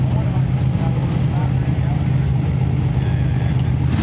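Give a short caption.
Drag car's engine holding steady revs on the starting line with a couple of short revs.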